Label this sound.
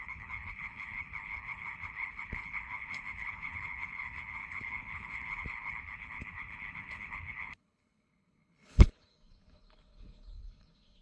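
frogs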